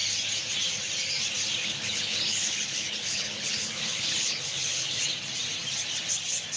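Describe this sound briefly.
Lovebird chicks squealing and chirping, high-pitched, dense and continuous, as they are fed formula from a syringe.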